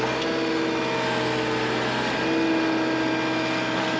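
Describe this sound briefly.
ASV RT-75 compact track loader's diesel engine running steadily under hydraulic load as the loader arms lift a snow plow attachment.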